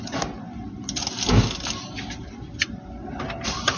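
Scattered small clicks and rustles of things being handled inside a car, with a dull thump about one and a half seconds in.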